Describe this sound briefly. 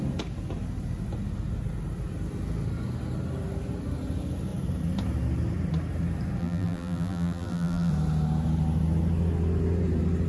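Cars passing at low speed one after another, their engines running low and steady.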